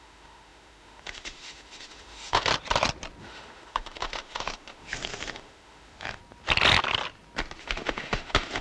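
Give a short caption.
A deck of playing cards being shuffled by hand: scattered snaps and clicks of cards.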